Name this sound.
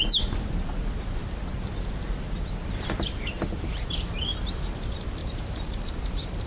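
lark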